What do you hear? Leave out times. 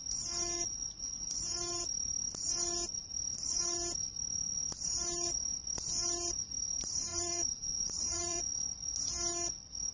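Hayashi-no-umaoi katydid (Hexacentrus japonicus) singing.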